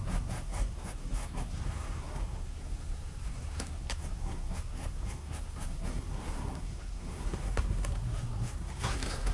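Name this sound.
paintbrush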